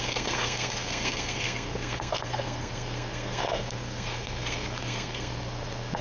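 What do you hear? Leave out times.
Cat licking the inside of a plastic bag: faint crinkling of the plastic, with scattered small ticks and clicks.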